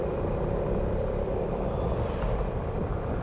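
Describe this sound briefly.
Yamaha XMAX scooter's single-cylinder four-stroke engine running under way, its note swelling and easing a little with the throttle, over a steady low rumble of wind and road noise at the onboard microphone.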